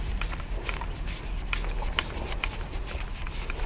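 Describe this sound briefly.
Gloved hands screwing together the threaded steel parts of a dynamic cone penetrometer: faint, irregular small clicks and scrapes of metal handling.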